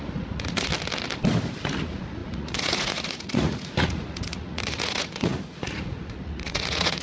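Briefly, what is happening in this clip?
Fireworks display: aerial shells and rockets going off in a string of sharp bangs, with hissing and crackling from bursts and fountains between them.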